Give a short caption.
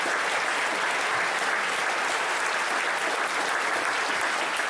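Theatre audience applauding steadily at a curtain call.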